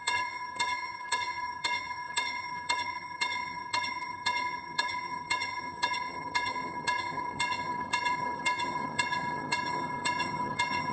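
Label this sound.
crossing bell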